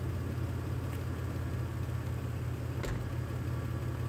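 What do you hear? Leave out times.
1998 Toyota Tacoma pickup's engine pulling in at low speed, rising and falling repeatedly as it is driven onto the campsite and maneuvered.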